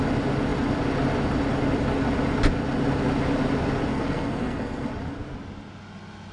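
New Holland T8.360 tractor's six-cylinder Cursor 9 diesel running steadily as the tractor drives close by, then fading about five and a half seconds in as it moves away. A sharp click about two and a half seconds in.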